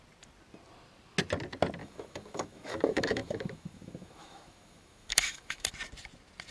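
Handling noise: scattered knocks and rustles as the bass and gear are moved about in a plastic kayak, then a quick cluster of sharp clicks as a hand fumbles at the camera.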